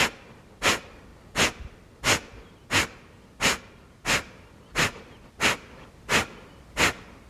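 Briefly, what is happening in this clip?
Kapalabhati breathing.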